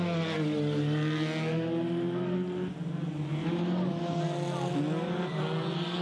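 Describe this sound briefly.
Small stock-car racing engines running hard on a dirt oval.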